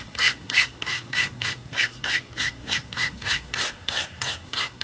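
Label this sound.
rubbing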